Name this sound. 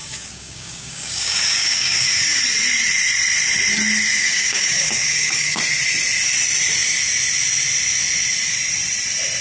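refrigerant gas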